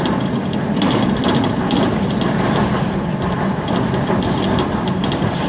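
Strong gusting wind against the house, with a steady rush and scattered rattling knocks, the loudest about a second in.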